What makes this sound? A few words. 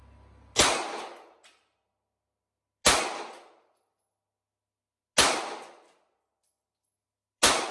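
pistol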